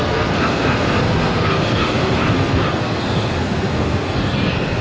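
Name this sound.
ocean surf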